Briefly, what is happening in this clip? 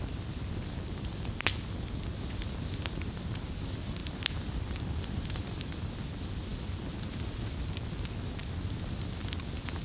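Wood campfire burning.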